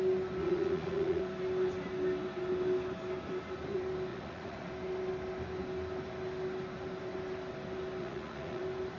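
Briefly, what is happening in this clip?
Yurikamome rubber-tyred automated guideway train running, heard from inside the cab: the rumble of rubber tyres on the concrete guideway under a steady whine from the traction motors.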